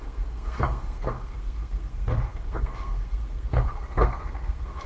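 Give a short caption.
Alpine coaster sled running down its metal rail track: a steady low rumble with frequent irregular clicks and knocks from the wheels and car over the track.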